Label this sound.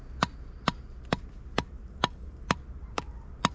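knife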